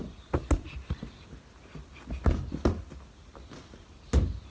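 A football being kicked and touched on grass: a string of separate dull thuds, the loudest about two and a half seconds in.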